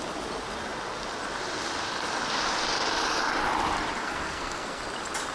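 A steady rush of wind and road noise, with a vehicle passing close by that swells to a peak about two and a half to three and a half seconds in and fades away.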